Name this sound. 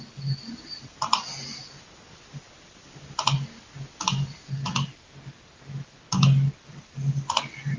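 computer mouse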